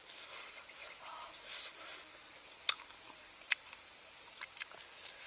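Close-up eating sounds of a person chewing grilled beef rib meat: soft wet chewing and sucking, with several sharp lip smacks, the loudest about two and a half seconds in.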